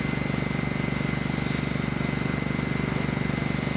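A large engine running steadily at constant speed with a fast, even low pulse, and a thin steady high whine above it.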